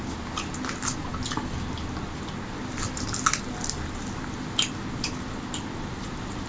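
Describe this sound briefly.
Wet, sticky squishing and small irregular clicks of a hand kneading basmati rice and chicken curry together on a steel plate.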